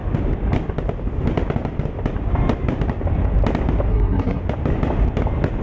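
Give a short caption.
Aerial fireworks display: a dense barrage of shell bursts and crackling, bang after bang, too many to count, with no break.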